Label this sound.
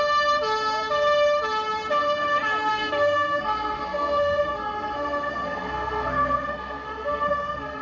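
fire engine siren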